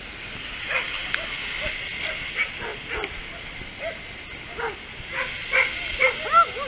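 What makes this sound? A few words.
dog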